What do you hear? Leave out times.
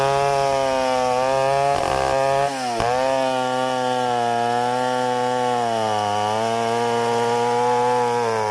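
Stihl 070 two-stroke chainsaw running at high throttle under load, freehand rip-cutting lengthwise through an Acacia mangium log. The engine pitch wavers with the load.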